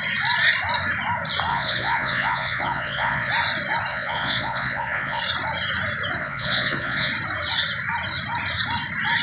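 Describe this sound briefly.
Insect chorus: a steady, high-pitched trill runs on under repeated pulsing chirps.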